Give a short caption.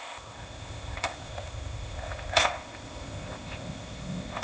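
A few sharp metal clicks from small pliers gripping and bending component leads around the turrets of a tube-amp turret board.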